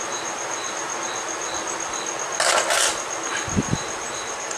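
Two brief rustles about two seconds in, from hands handling the crochet piece and thread, over a steady faint high-pitched whine that pulses softly about twice a second.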